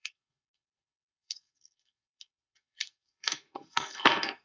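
Scissors cutting through sticky grey tape in a few short, crisp snips. Near the end comes a louder spell of crackling and knocking as the scissors are set down on the table and the taped piece is handled.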